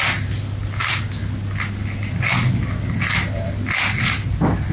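5x5 Rubik's cube being turned by hand: short plastic clicks and rasps as its layers are twisted, one every half second to a second at uneven intervals.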